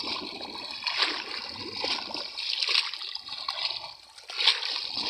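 River water sloshing and splashing around legs as people wade through it, in uneven swells with the strides.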